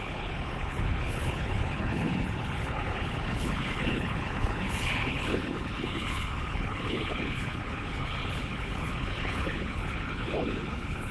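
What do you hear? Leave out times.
Outdoor ambience: wind buffeting the microphone in irregular gusts over a steady low rush.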